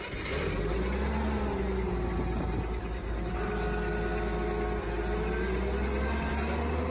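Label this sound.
forklift engine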